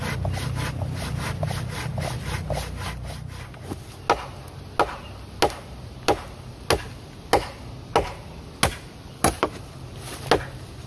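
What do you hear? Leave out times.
Machete chopping into a green sapling trunk.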